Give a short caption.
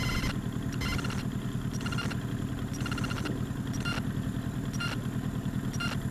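A 15-horsepower outboard motor on an inflatable boat running steadily.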